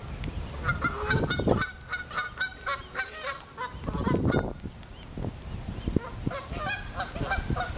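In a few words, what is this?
goose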